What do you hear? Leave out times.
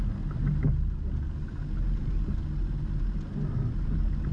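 Bass boat's outboard motor running steadily, a constant low rumble.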